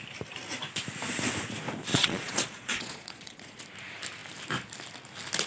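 Packaging being handled: faint, irregular rustling and crinkling of paper and a bag, with scattered small clicks.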